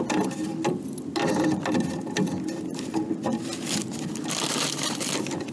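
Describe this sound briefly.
Irregular rustling and scraping with many light clicks and knocks.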